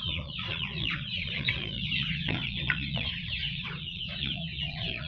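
A flock of young kampung chickens peeping, with many short, high calls falling in pitch and overlapping one another.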